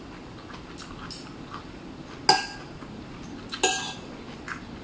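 Metal spoon clinking against the serving dishes as food is scooped: two sharp, ringing clinks, one about halfway through and another about a second later, with a few lighter taps around them.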